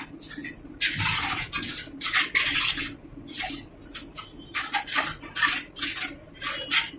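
Trowel scraping and spreading wet cement mortar on a concrete floor in a run of short, irregular strokes, laying a bed so the P-trap will sit level.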